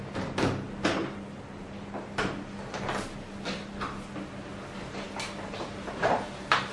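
Panasonic FV-25TGU2 10-inch six-blade ceiling exhaust fan running with a steady low hum. Irregular sharp clicks and knocks, about two a second, sound over it.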